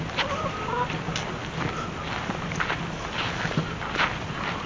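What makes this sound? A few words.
footsteps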